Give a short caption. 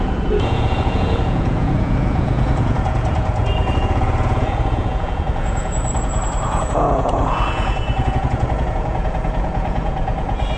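Royal Enfield Himalayan 411's single-cylinder engine running steadily at low riding speed through city traffic.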